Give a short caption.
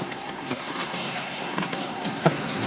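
Fire engine running at low speed, heard from inside its cab: a steady engine drone with a few sharp clicks and knocks.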